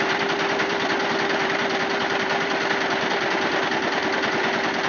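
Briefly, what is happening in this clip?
Level-crossing warning bell ringing without a break: a fast, even rattle of strikes over one steady tone.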